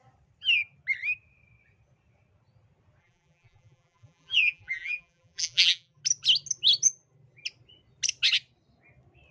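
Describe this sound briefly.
Long-tailed shrike singing.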